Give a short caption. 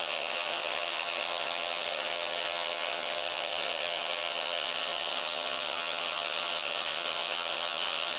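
Mazak SQT 250MY CNC turning center running under power, a steady machine whir.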